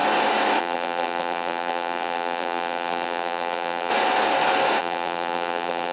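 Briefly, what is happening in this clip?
Denford Orac CNC lathe running its program, the spindle turning at about 2,150 rpm with a steady motor whine.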